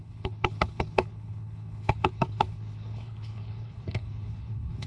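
Sharp wooden knocks tapped on a dead branch in irregular clusters with no steady rhythm, an imitation of a great spotted woodpecker feeding: five quick taps, then four, then two single knocks later on.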